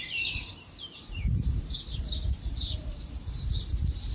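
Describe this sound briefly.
Small songbirds chirping and singing: quick high chirps keep coming.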